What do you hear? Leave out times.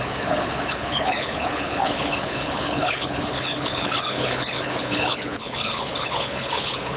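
Komatsu crawler bulldozer working: a steady diesel engine note under squealing, scraping and clattering from the tracks and the stone being pushed.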